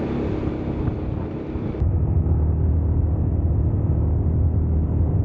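Suzuki Burgman 400 maxi-scooter on the move: wind and road rush over its engine note, changing abruptly about one and a half seconds in to a steadier low engine drone with much less wind hiss.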